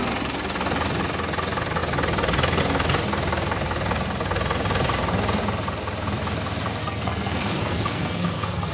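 Mahindra 275 DI tractor's three-cylinder diesel engine running steadily as it pulls a soil-laden trailer at low speed.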